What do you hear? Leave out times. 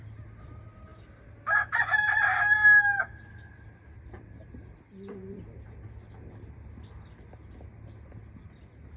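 Domestic pigeons cooing in soft, low notes on and off.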